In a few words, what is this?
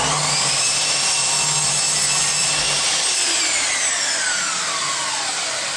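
mitre saw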